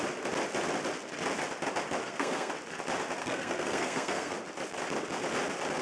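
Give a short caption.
Fireworks and firecrackers going off at close range in a dense, continuous barrage of rapid cracks and bangs that never pauses.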